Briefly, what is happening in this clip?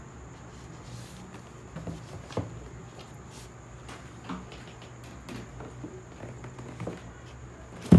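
Handling noise on a desk: rustling of a fabric laptop bag and light taps of cardboard boxes.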